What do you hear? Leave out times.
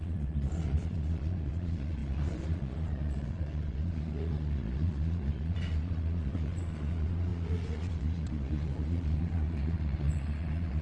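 Freight train of tank cars, boxcars and hoppers rolling past: a steady low rumble with a few sharp clicks.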